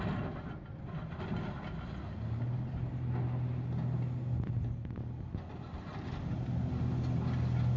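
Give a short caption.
Heavy excavator diesel engine running steadily under load as it digs and swings.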